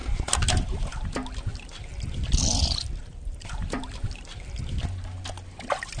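Water trickling and splashing as hands handle live fish in a metal basin floating in shallow river water, with scattered knocks and a louder splash just under two and a half seconds in.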